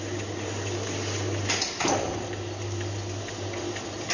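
Electric dough sheeter running, its motor humming steadily as the rollers and conveyor belt carry a sheet of cookie dough through a 7 mm gap. There is a clunk about two seconds in, and the machine stops near the end.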